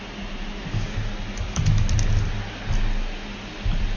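Typing on a computer keyboard: two short runs of keystrokes around the middle, entering a word.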